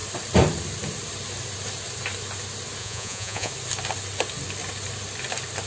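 Onions, garlic and whole spices frying in the open bowl of a multicooker: a steady sizzle with scattered small pops and crackles. A single soft knock about half a second in.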